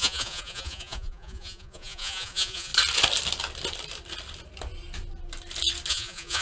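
Foil trading-card pack wrappers crinkling and tearing as packs are ripped open and the cards pulled out, in several bursts.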